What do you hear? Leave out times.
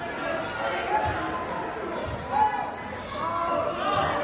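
Basketball bouncing on a hardwood gym floor, several separate thuds.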